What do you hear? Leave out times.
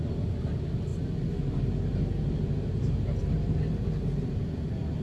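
A city bus's engine and road noise heard from inside the cabin while it drives, a steady low rumble.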